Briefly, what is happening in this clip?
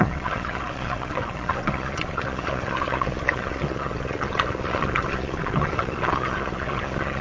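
Kayak being paddled: paddle blades dip and splash, water runs along the plastic hull of an Ocean Kayak sit-on-top, and there are many small knocks and drips, over a steady low hum.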